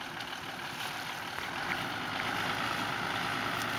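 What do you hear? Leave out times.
A four-wheel drive's engine running at low speed as it wades through deep water, with water washing around its front.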